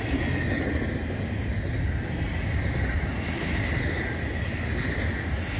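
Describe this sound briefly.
Double-stack intermodal well cars of a freight train rolling past at track side: a steady low rumble of steel wheels on rail with a continuous high-pitched wheel squeal running over it.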